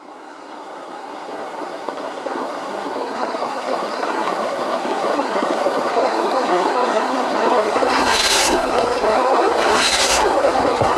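Rushing river water fades in and then runs steadily. Two short hissing bursts come late on. Near the end a knife starts chopping quickly on a wooden cutting board.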